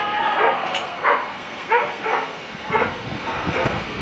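People's voices, with several short, sharp calls between about one and three seconds in.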